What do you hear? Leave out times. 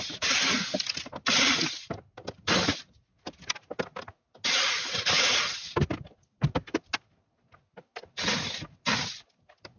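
Irregular bursts of work noise as a wooden bed is taken apart with a cordless drill: screws being backed out and boards scraping and knocking. Each burst stops abruptly.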